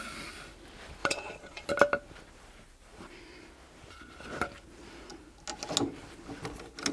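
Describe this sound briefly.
Electric drill boring into wood with a Forstner bit, running at a steady pitch.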